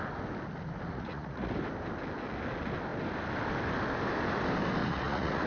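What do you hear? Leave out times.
Rushing wind on the microphone of a camera riding on a flying radio-control model plane.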